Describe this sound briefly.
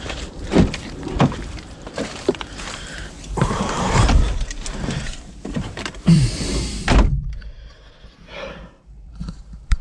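Getting into a car: knocks and rustling of handling.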